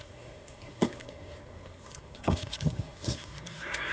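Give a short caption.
Fresh corn husks being torn and peeled off the cob by hand, crackly rustling, with two sharp knocks on a wooden cutting board.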